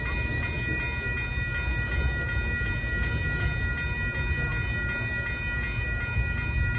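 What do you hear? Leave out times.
Freight train boxcars rolling steadily through a railroad crossing, with a continuous rumble of the wheels on the rails. A grade-crossing bell rings steadily over it the whole time.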